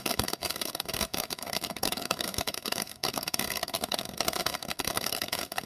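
Conic cone firework fountain burning: a steady rushing hiss of spraying sparks, thick with rapid crackling pops.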